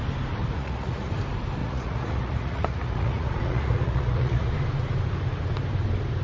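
Steady low rumbling background noise, with a few faint clicks, one about three seconds in.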